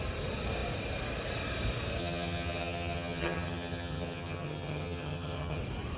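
Steady airport terminal concourse ambience: an even wash of hall noise with no clear voices, and one short knock a little under three and a half seconds in.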